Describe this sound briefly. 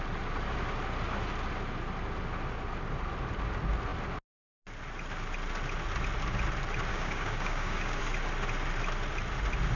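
Heavy rain pelting the car's roof and windshield, heard from inside the cabin together with the steady rumble of the car driving on the flooded road.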